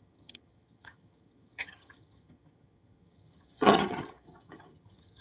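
A few light knocks of wood, then a loud, brief clatter of dry sticks as they are gathered up by hand about four seconds in.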